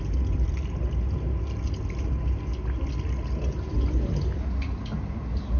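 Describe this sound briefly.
Water running from a tap into a stainless-steel washbasin and splashing over hands being washed, over a steady low rumble.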